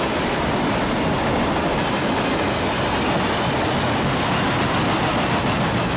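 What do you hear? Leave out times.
A train going by close up: the loud, steady noise of its cars rolling on the rails.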